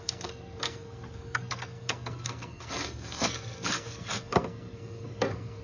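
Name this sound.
metal tubing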